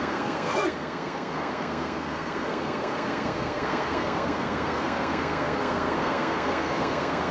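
Steady, loud rushing noise on the deck of a ship under way, with a brief knock about a second in.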